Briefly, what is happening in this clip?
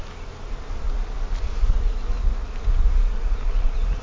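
Honeybees buzzing around an open hive as a frame of nurse bees is lowered in, over a loud low rumble.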